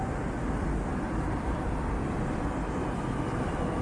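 MTR South Island Line train pulling into the station behind platform screen doors: a steady rumble, with a faint whine from its Alstom IGBT-VVVF traction motors coming in near the end as it brakes.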